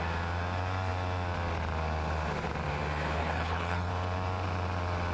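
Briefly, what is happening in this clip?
A pack of 100cc two-stroke kart engines at low speed: the onboard kart's engine runs at a steady low note while the surrounding karts rev up and down.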